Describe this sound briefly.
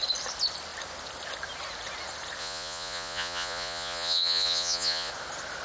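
Wild bird calls.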